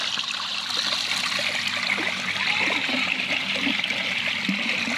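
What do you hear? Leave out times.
Water pouring from a pool's outlet hole and running steadily along a narrow concrete channel, a constant rushing trickle.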